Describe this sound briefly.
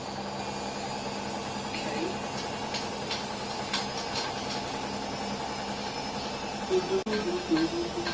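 Bosch Logixx 6 front-loading washing machine spinning: a steady motor drone with a faint high whine that rises slowly in pitch as the drum speeds up.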